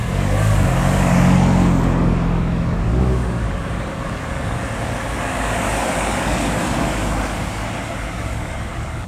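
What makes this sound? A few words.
car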